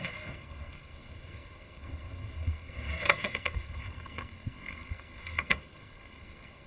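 Muffled handling noise from a helmet-mounted camera in its housing as the helmet is shifted about: a low rumble with a few light knocks, about a half, three and a half and five and a half seconds in.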